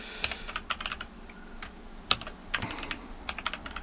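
Computer keyboard being typed on: a run of uneven key clicks.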